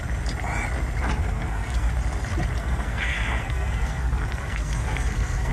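A man eating spicy octopus tentacles, with a couple of short breathy hisses through his open mouth, over a steady low rumble.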